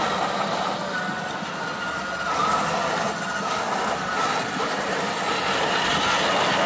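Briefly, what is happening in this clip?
Electric drive motors and gearboxes of a 1/6-scale RC M5 Stuart tank whining as it drives, with its tracks crunching over gravel.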